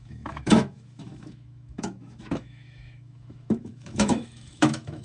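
A run of sharp knocks and clunks, about six in all and the loudest about half a second in, with a short scraping rattle near the middle, as the Riello oil burner's cover is handled and taken off. A steady low hum runs underneath.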